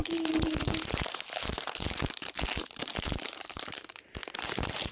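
Foil packaging wrapper crinkling and crackling in the hands, squeezed and pulled at in an effort to tear it open, with a dense run of sharp crackles.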